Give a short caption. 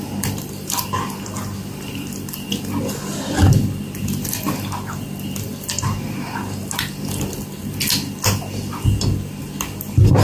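A hand mixing thick jaggery batter in a stainless steel pot: wet squelching and slapping.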